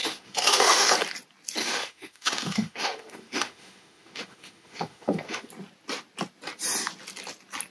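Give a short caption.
Close-up eating sounds of a person eating very hot noodle soup.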